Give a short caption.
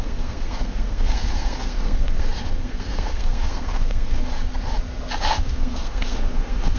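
Pencil sketching on paper: many short, quick scratching strokes, over a steady low hum.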